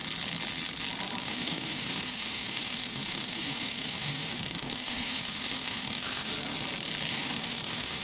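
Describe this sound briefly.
MIG welding arc burning continuously, a steady frying crackle and hiss as the wire feeds into the weld pool.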